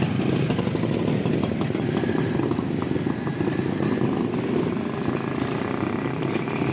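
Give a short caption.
Classic two-stroke motorcycles such as a Yezdi, a Jawa and a Yamaha RX running and revving as they pull away one after another, their engine pitch rising with each getaway several times over.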